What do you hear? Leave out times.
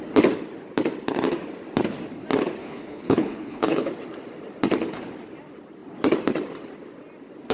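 Fireworks display.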